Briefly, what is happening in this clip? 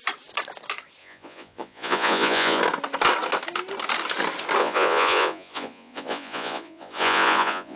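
Small plastic toys and toy furniture being handled, knocked together and set down, an irregular clatter of clicks and knocks with rubbing close to the microphone.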